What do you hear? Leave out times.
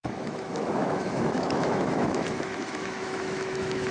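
Outdoor field recordings joined at cuts.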